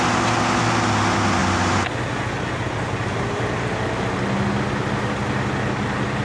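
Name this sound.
siren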